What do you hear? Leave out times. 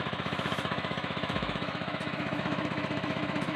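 A 13 hp single-cylinder petrol engine, just started with a home-fitted electric starter, running steadily while driving a belt-driven piston air compressor.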